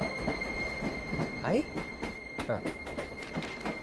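Passenger train running, heard from inside the carriage: a steady rumble of wheels on track with a thin, steady high whine.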